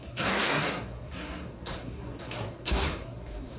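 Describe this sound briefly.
Kitchen oven being loaded and shut.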